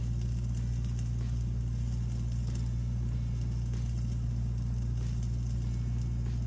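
Steady drone of an engine-driven welding machine running at constant speed, with a light crackle over it from a flux-cored welding arc.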